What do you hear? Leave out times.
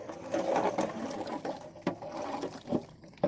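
Wooden paddle stirring chicken in a thick, wet marinade in a large aluminium pot: wet sloshing and squelching with knocks of the paddle against the pot.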